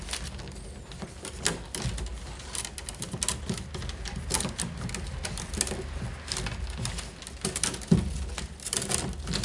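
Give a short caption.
Peeled wicker rods clicking and creaking as they are woven in and out between the ribs of a round basket tray by hand.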